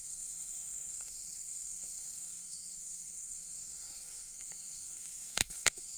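Steady high-pitched chorus of crickets at night, with a fainter, lower trill coming and going. A few sharp knocks near the end.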